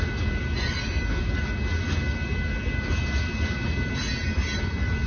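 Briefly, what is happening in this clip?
Freight cars of a Union Pacific gravel train rolling steadily past over a grade crossing: a continuous low rumble of wheels on rail, with brief high-pitched wheel squeals now and then.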